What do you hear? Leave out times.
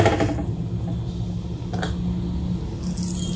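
Steady low hum.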